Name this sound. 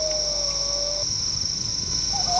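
animal call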